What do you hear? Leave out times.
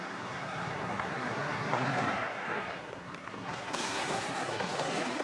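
Mercedes-Benz G 350 BlueTEC off-roader driving on a rough mountain track, with rushing tyre and wind noise that rises and falls.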